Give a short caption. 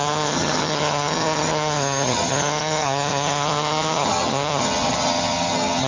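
Stihl two-stroke chainsaw at full throttle, cutting through a teak log. The engine pitch sags and recovers again and again as it bogs under load, the bar binding in the cut.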